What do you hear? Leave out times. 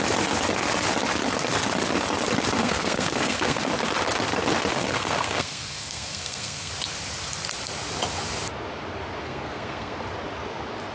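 Heavy rain falling, a dense hiss of many drops striking.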